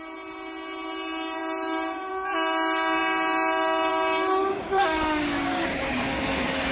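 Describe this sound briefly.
WAP7 electric locomotive sounding a long multi-tone horn that grows louder as it approaches, with the pitch dropping as it passes at high speed.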